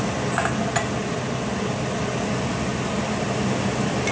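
Steady electric hum and fan whir of a running kitchen appliance, with two light clicks about half a second and a second in.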